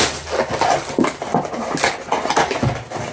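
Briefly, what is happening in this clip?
Small cardboard boxes and packaging being handled: scattered light taps and rustles.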